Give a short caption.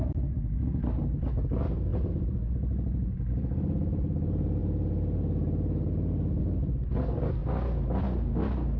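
ATV engines running loud and steady while riding through mud.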